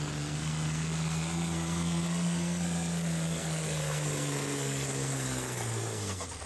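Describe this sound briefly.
Ford TW10 tractor's turbocharged diesel engine held at high revs on the line.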